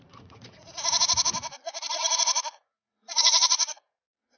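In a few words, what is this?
goat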